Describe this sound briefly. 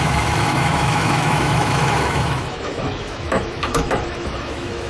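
River Raisin brass S-scale model of a GE 44-ton diesel running on DC.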